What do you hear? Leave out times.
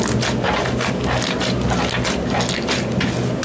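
Clear slime tinted gold with mixed-in eyeshadow being stretched, squeezed and folded by hand.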